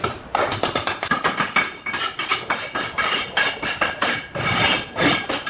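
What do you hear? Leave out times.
Steel trowel scraping and rubbing over a concrete countertop in quick, repeated strokes.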